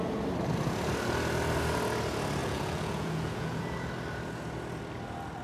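Rumble of a Keikyu train fading as it pulls away from the level crossing, with faint thin wheel-squeal tones and the low hum of road traffic waiting at the barrier.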